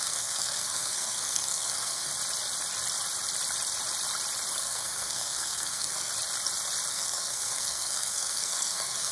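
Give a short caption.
Breaded chicken pieces deep-frying in hot oil in a pan: a steady, dense sizzle and crackle of bubbling oil.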